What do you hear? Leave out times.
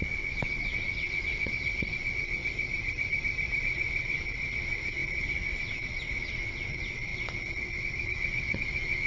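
A steady, high-pitched insect chorus trilling without a break.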